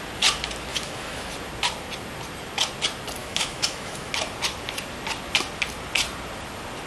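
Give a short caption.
Steel palette knife dabbing and tapping acrylic paint onto paper taped to a board.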